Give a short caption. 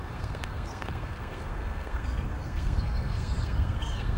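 Strong wind buffeting the nest-cam microphone as a steady low rumble.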